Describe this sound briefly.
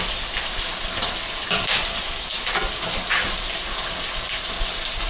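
Pork pieces sizzling and frying in a pot as pork blood is strained in and stirred, with a steady hiss.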